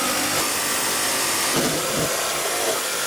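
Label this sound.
jigsaw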